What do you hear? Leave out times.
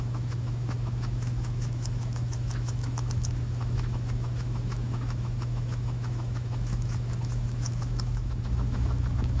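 Guinea pig chewing leafy greens and a chunk of cucumber.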